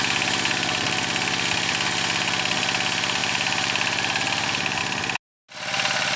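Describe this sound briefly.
ZUBR 12 hp walk-behind tractor's single-cylinder diesel engine running steadily under load while driving its rotary tiller through the soil.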